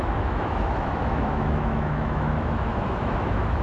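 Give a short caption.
Car driving through city traffic: steady road and tyre noise with a low engine hum that rises and fades.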